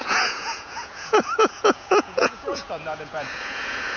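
A man laughing: a quick run of about five short 'ha' bursts about a second in, tailing off into a few fainter ones.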